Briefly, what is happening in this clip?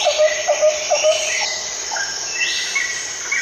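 Outdoor ambience of insects with a steady high buzz and scattered bird chirps.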